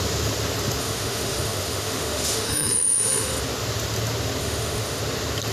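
Steady low background hum with a brief, louder high-pitched squeal about two and a half seconds in.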